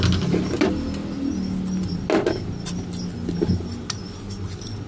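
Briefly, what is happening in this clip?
Rusty old steel scissors handled on a table.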